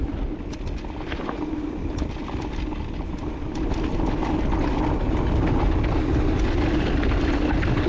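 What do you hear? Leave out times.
Mountain bike descending a dirt trail, heard from a chest-mounted camera: wind rushing over the microphone, tyres rolling over the ground, and frequent rattles and knocks over bumps. A steady buzz runs underneath, and the whole sound swells and eases as the speed changes.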